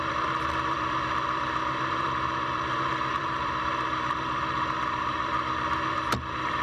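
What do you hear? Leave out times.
Motorcycle engine idling steadily, picked up by a camera mounted on the bike.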